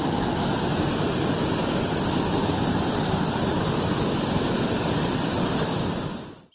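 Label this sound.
waterfall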